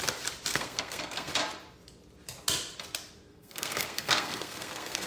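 Plastic chip bag crinkling as scissors cut it open, then blue corn tortilla chips rattling out onto a wooden tray near the end, a dense run of small crackles and clicks with a short lull in the middle.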